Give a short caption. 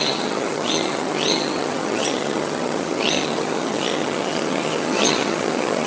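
Steady rush of wind through pine trees.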